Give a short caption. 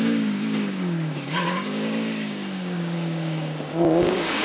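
BMW E30 M3 hillclimb race car revving hard, its engine note climbing and dropping several times as it accelerates and lifts through the bends.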